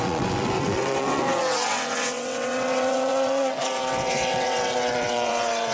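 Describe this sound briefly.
BMW E92 M3 V8 at full acceleration through a Fi valvetronic exhaust with the valve open.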